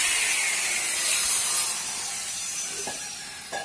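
Paint spraying onto a scooter frame: a steady hiss that fades away over the last two seconds, with two light knocks near the end.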